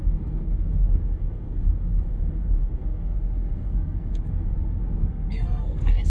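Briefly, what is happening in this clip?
Steady low rumble of a car driving along at road speed, heard from inside the cabin: engine and tyre noise.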